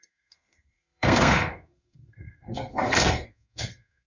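Microwave door being swung shut, with one loud clunk a little over a second in, then a second, quieter knock about three seconds in and a faint tick just before the end.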